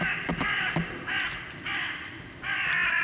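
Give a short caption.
An animal calling over and over in long runs of rough, wavering calls, broken by short pauses. Several sharp clicks or knocks come between the calls.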